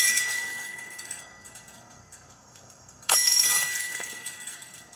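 Discs hitting the steel chains of a Hive cross-chain disc golf basket: the chains jangle with a clear ringing tone that fades over about two seconds, then a second disc hits about three seconds in and the chains jangle and ring out again.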